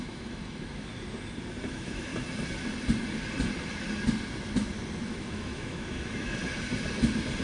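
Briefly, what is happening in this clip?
ETR 500 Frecciarossa high-speed electric train pulling out and gathering speed past the platform: its wheels click over the rail joints in a quickening rhythm.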